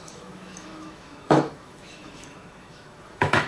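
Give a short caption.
A metal spoon and kitchenware knocking against each other: a few separate sharp knocks.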